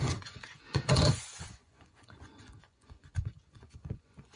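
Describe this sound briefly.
Paper rustling and handling as a book's pages are bent forward and pressed toward the spine.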